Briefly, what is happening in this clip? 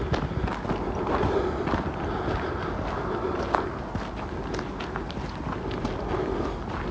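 Footsteps of people walking along an overgrown track, heard as a steady run of light, irregular steps and small clicks.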